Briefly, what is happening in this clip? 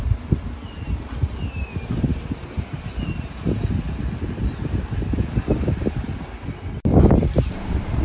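Uneven low rumbling of wind on the microphone.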